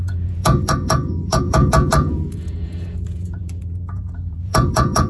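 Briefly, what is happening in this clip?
Light hammer taps on a metal wheel-bearing dust cap, in four quick bursts of a few taps each, seating the cap on the wheel hub until it bottoms out. A steady low hum runs underneath.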